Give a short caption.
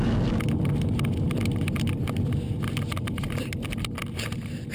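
Loud rumbling handling noise and wind buffeting on a handheld camcorder's microphone as it is shaken hard by someone moving fast through woods.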